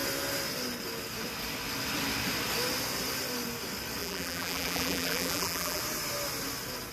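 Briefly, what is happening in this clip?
Sawmill saw cutting hardwood: a steady high whine over a dense hiss.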